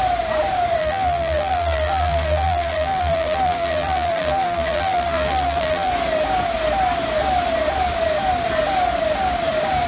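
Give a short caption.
Siren with a fast, even warble.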